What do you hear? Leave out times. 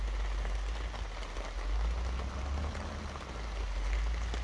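Steady low rumble with an even hiss over it, from a farm vehicle in a strawberry field.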